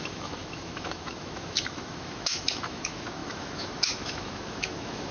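Kitchen scissors cutting up cooked baby octopus: irregular sharp snips and clicks of the blades, with a louder one about halfway and another a little later, over a steady low rumble.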